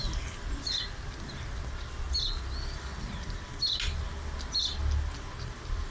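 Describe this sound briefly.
A small bird chirping outside.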